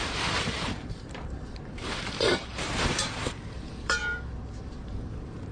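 Tissue paper rustling and crinkling as silver-plated tableware is unwrapped from a cardboard box. About four seconds in there is a single sharp metallic clink with a short ring.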